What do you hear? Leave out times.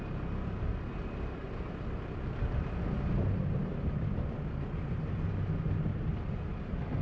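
A truck's engine running while it pulls a chained mid boom section of a telescoping boom lift off the fly boom. There is a single sharp knock late on.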